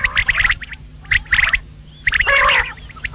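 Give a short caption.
Quail calling: a dense run of rapidly repeated call notes from several birds.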